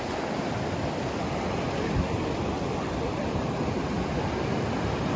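Ocean surf: small waves washing up over the sand and running back, a steady rushing noise with no single crash standing out.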